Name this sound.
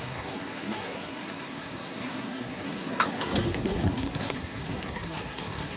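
griddle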